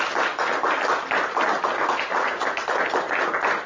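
Audience applauding, many hands clapping together without a break.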